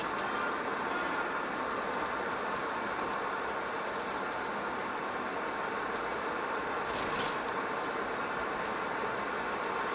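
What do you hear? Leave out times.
Car driving at steady speed, its engine and tyre noise heard from inside the cabin.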